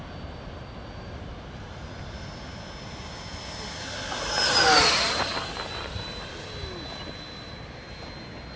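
Radio-controlled HSD Skysword jet making a low, fast pass: the high whine of its electric ducted fan grows louder, peaks with a rush of air about four and a half seconds in, and drops in pitch as the jet goes by, then carries on fainter.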